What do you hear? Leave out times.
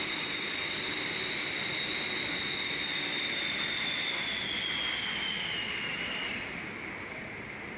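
Steady machinery and diesel vehicle engine noise inside a ferry's enclosed vehicle deck, as trucks and a minibus drive along the deck and up the ramp.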